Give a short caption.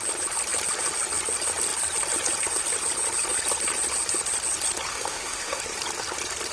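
Steady rushing noise like running water.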